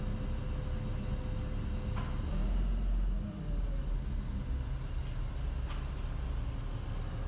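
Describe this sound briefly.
Truck-mounted crane's diesel engine running steadily, heard from inside the operator's cab, with scattered sharp clicks and knocks.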